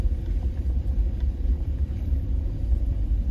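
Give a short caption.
Vehicle driving slowly on a wet gravel road, heard inside the cabin: a steady low engine and tyre rumble.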